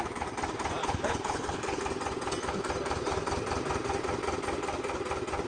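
Small stationary engine of a well-drilling rig running steadily at idle, with an even, rapid knocking beat.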